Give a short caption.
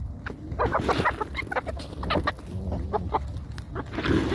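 Chickens clucking as they peck around grazing animals, with many short snaps and pecking clicks.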